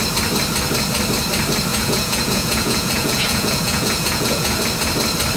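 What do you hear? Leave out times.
Stuart Twin Victoria model steam engine running on compressed air.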